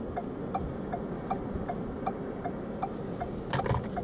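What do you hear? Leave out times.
Steady low rumble of a vehicle running while stopped.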